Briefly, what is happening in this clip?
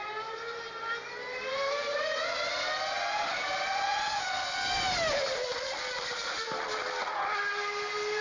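Formula 1 car engine at high revs on track: its high-pitched note climbs and drops suddenly at each upshift, several times.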